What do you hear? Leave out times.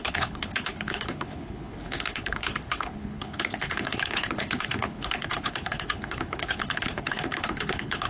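Typing on a mechanical keyboard with lubed Gateron Black Ink linear switches in a KBDFans acrylic 5-degree case, with a PC plate and Hydro DSA keycaps.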